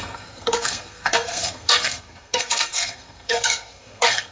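Steel ladle scraping and knocking against a stainless-steel mixer jar and the pot, about a dozen irregular clanks, some with a short metallic ring, as ground masala paste is scraped into boiling sambar.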